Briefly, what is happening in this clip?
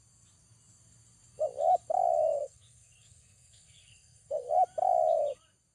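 Spotted dove cooing.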